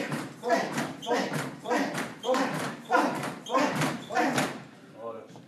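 Rapid repeated jumping knee strikes against resistance bands on a training platform: about eight in a quick, even rhythm, each with a thud and a voiced exhale, stopping abruptly about five seconds in.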